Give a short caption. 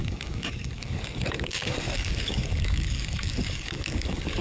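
Close-up handling noise of a climber's gear: clicks and knocks of carabiners and ice tools, with rustling gloves and clothing and scraping against snow and rock.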